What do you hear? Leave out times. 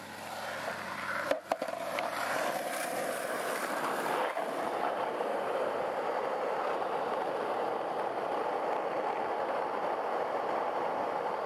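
Skateboard wheels rolling fast on rough asphalt, a steady rumble that drops out briefly a few times.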